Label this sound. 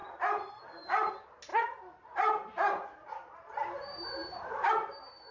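dog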